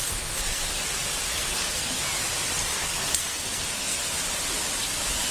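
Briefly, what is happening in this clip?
Steady outdoor hiss with a flickering low rumble of wind buffeting the microphone.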